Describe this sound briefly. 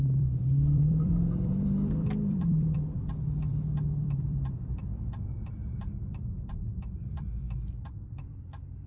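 Dodge Scat Pack's 6.4-litre HEMI V8, breathing through a Hellcat airbox, idling with a low rumble.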